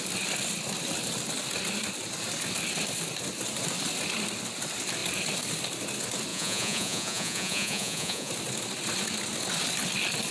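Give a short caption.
HO-scale slot cars running on the track: a steady high whirring of small electric motors with a light, continuous mechanical rattle.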